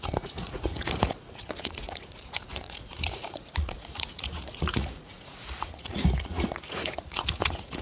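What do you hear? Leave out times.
Dog eating from a ceramic plate right at the microphone: irregular wet chewing and licking smacks, with small clicks of tongue and teeth on the plate.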